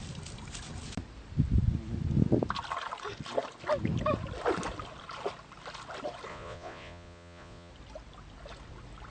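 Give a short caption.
Irregular splashing and sloshing in shallow, muddy stream water as someone wades and gropes through it with their hands, coming in bouts with quieter stretches between.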